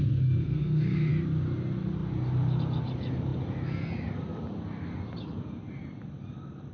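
A motor vehicle's engine rumbling, fading steadily as it moves away, with short bird calls over it.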